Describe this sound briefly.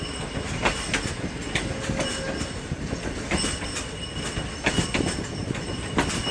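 Karakoram Express passenger coach rolling over the track, its wheels clattering irregularly over rail joints and points, with a high wheel squeal that comes and goes. Heard from an open coach window, with a constant rumble of the running train underneath.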